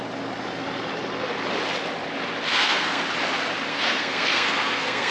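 Sea water washing against a boat at sea, with louder surges about every second from about three seconds in, over wind on the microphone and a low steady hum.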